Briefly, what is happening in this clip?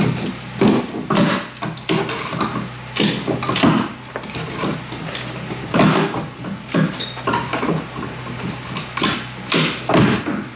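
Hammer and pry bar working a nailed-down wooden threshold board loose.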